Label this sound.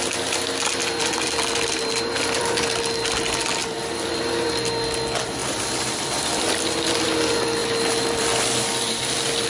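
vacuum cleaner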